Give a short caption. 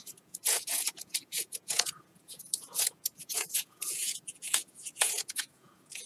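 Tracing around a paper template with a writing tip on a sheet of paper: faint, quick, irregular scratchy strokes with light rubbing of paper.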